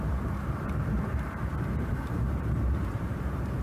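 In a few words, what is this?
thunder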